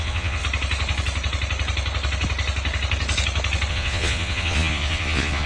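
8 hp single-cylinder diesel engine running steadily at an even speed, a fast, regular chugging beat.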